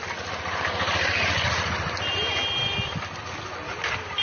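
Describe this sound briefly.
A motorcycle passing on the road.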